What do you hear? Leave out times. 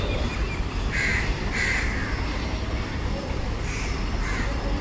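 A bird calling with harsh, caw-like calls.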